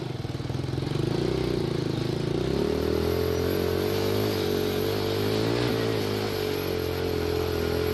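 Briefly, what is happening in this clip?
Tractor engines running hard under load in a tug of war: a Massey Ferguson 240 diesel and a small handmade mini tractor built as a Ford 3600, its wheels spinning in dirt.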